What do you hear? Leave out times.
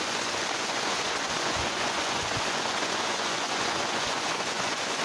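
Heavy rain falling steadily on trees and puddled ground, a dense, even hiss.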